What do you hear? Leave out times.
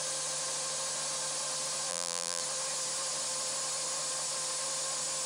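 Iscar EFSI-E44 solid-carbide endmill slot milling metal in a CNC machining centre: a loud, steady cutting hiss over a steady multi-pitched machine whine.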